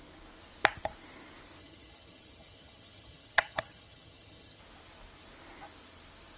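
Push buttons on a homemade diagnostic device clicking as they are pressed to step through its LCD menu: three double clicks, about three seconds apart.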